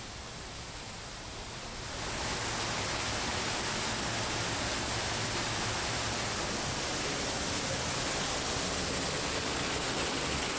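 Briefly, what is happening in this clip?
Waterfall pouring onto rocks.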